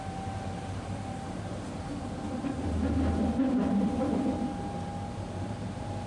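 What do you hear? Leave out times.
Berlin U-Bahn train running on rails, heard from inside the carriage.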